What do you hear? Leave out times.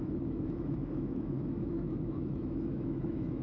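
Steady cabin noise of a passenger plane in flight: the engines and rushing air heard inside the cabin as an even, low drone with no breaks.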